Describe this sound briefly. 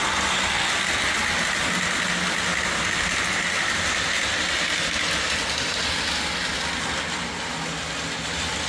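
Lionel O-27 Alco diesel model train running on three-rail track.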